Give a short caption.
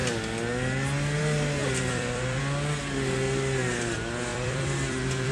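An engine drone, steady in level.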